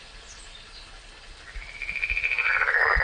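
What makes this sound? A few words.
frog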